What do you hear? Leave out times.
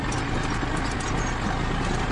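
Diesel farm tractor engines running.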